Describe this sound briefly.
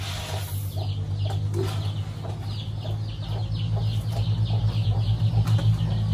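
Chickens clucking around a pig pen while pigs eat pellet feed at the trough.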